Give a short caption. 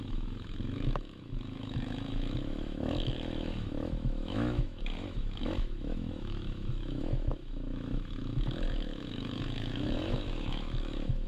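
Bored-out Honda CRF dirt bike's single-cylinder four-stroke engine revving up and down while riding over rough ground, with clattering and knocks from the bike.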